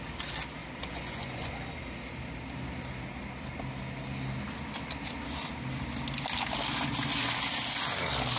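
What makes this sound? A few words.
food wrapper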